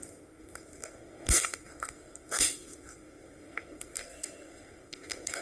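Two sharp plastic clicks about a second apart, the first the loudest, as fingers work at a Kinder Joy's plastic egg shell to pry it open, with faint handling ticks between.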